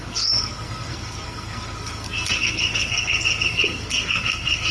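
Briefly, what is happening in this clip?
Chickens calling.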